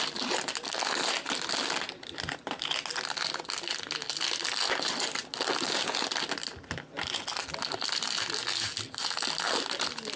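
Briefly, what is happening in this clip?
Foil wrappers of Topps Chrome baseball card packs crinkling and tearing as they are ripped open and handled, an irregular crackle that swells and fades again and again.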